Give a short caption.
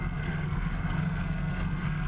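Motorcycle engine running at a steady road cruise, heard through a bike-mounted camera together with a constant rush of wind and road noise.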